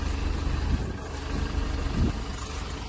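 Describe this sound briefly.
Hyundai Libero wrecker's diesel engine idling steadily.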